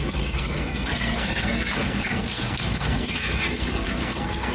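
Water from a garden hose gushing steadily onto a bicycle as it is washed.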